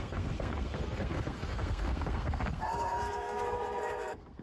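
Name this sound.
steam locomotive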